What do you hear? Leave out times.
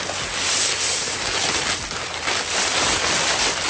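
Loud crinkling and rustling of a plastic poly mailer bag being pulled open by hand and shaken out.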